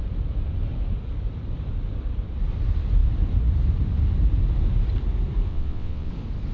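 Wind buffeting the microphone: a loud, gusting low rumble that swells and eases.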